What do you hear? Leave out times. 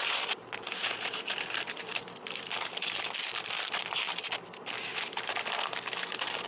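Paper instant-oatmeal packets crinkling and rustling as they are opened and dry rolled oats are shaken out into a glass mixing bowl, with irregular crackles and light clicks throughout.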